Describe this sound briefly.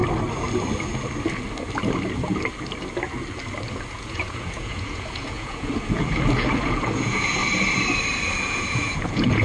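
Scuba regulator breathing: a hissing inhale through the demand valve.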